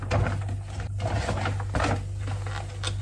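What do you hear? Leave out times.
Paper shopping bag rustling, with irregular clicks and taps as small cardboard boxes are taken out and handled.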